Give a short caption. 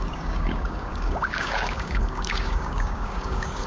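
Small water splashes and lapping at the edge of a jetty.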